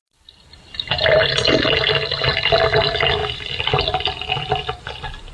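Water poured from a kettle in a thin stream into a glass jar, splashing steadily as it fills. It starts about half a second in.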